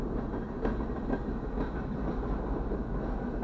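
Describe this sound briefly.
Freight train's boxcars rolling past at close range, with a steady rumble of steel wheels on the rails.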